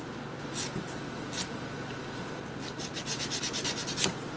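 Small hobby file scraping a plastic model part to smooth out a seam line: a few single strokes, then a quick run of about ten strokes near the end.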